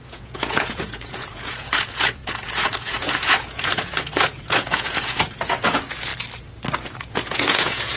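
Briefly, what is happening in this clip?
Foil wrappers of 2024 Topps Chrome Cosmic trading-card packs being torn open and crinkled one after another: steady irregular crackling.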